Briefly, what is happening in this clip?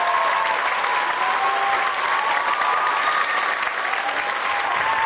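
Audience applauding: dense, continuous clapping from a large crowd that keeps going without a break.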